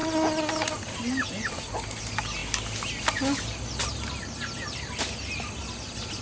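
Chickens clucking now and then, short low calls, among scattered sharp clicks and taps.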